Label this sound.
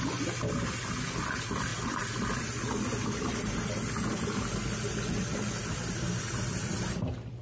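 kitchen tap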